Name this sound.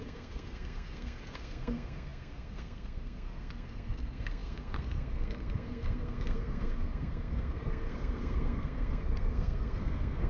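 wind noise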